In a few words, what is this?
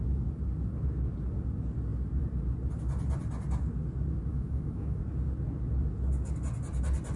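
marker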